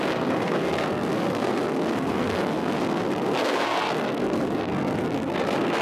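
Loud, steady rush of wind over the microphone of a camera on a rigid mountain bike riding at speed.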